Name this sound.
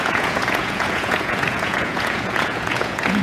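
applause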